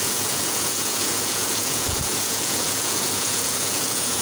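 Chicken and vegetable filling frying in a steel pan, a steady, even sizzle, with a couple of soft low knocks.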